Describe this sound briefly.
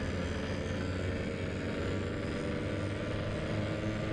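Motorcycle engines running on the road in a group ride of two-stroke bikes: the engine pitch rises and falls as the riders rev and shift.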